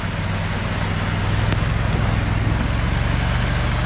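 Off-road vehicle engine idling with a steady low drone.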